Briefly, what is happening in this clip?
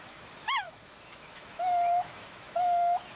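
A male lion's roaring bout: several long, deep moans.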